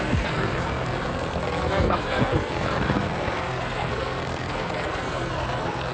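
Small passenger boat's engine running steadily under way, a low even hum.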